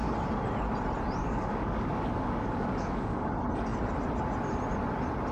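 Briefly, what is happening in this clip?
R179 subway train running on elevated track: a steady rumble of wheels on rails and the steel structure.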